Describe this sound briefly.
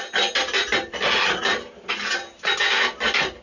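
Metal poker scraping and raking ash out of a steel wood stove's ash pit into a bucket.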